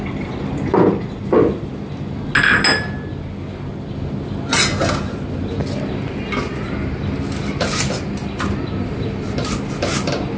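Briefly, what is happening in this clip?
Irregular clinks and knocks of metal on metal as an iron cutting tool and onions are handled in an aluminium tray.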